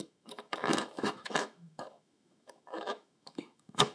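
LEGO minifigure and round pizza piece being handled and pressed into a minifigure's hand close to the microphone: a run of irregular plastic clicks, taps and scrapes.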